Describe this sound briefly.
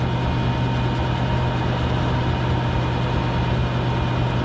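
Oliver Super 77 tractor's six-cylinder engine idling steadily at one even pitch while the tractor stands still.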